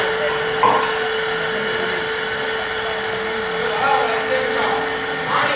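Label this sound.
singing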